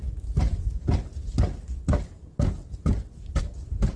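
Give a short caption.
Footsteps.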